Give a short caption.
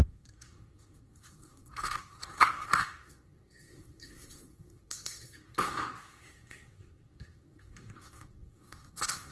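Small plastic pots of glitter and sequins handled, opened and emptied into a glass dish: scattered rustles and light clicks.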